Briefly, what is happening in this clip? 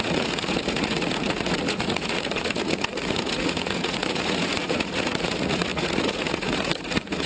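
Hail pelting a vehicle's roof and windshield, heard from inside the cab as a dense, unbroken clatter, with the vehicle's running noise under it.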